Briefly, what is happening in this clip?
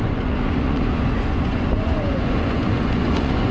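Motorbike engine running steadily under way, with wind rumbling on the microphone.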